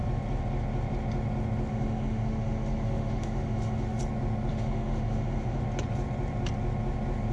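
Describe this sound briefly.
Diesel locomotive idling close by: a steady, loud engine drone with a constant low hum.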